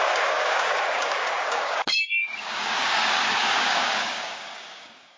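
Stadium crowd noise that stops abruptly about two seconds in. A sharp metal-bat ping rings briefly, and a swell of crowd noise follows and fades away to nothing.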